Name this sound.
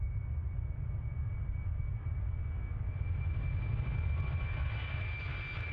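jet engine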